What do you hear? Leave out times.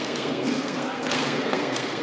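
Echoing sports-hall ambience: indistinct voices with scattered taps and thumps, such as footsteps and a ball on the wooden court.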